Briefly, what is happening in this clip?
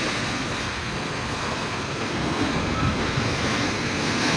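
Typhoon-force wind and heavy rain, a loud steady rushing that swells and eases with the gusts.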